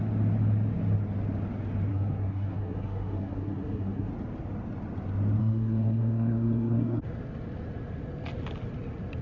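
A steady low engine hum with a single held pitch, like a motor idling close by. It drops away suddenly about three-quarters of the way through, leaving a softer rumble of outdoor background noise.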